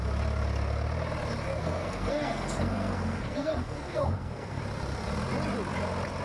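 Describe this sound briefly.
Off-road buggy's engine working hard and revving up and down as it climbs a steep muddy slope, with voices shouting over it.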